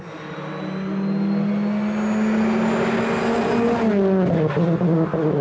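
Citroën C3 Rally2 rally car at full throttle, its turbocharged four-cylinder engine getting steadily louder as it approaches. It passes close by about three and a half seconds in, and the engine note falls in pitch as it goes away.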